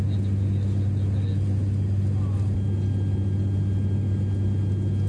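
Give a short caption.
Cabin drone of an ATR 72-600 turboprop in flight: a loud, deep, steady hum from its six-bladed propellers and engines, unchanging throughout.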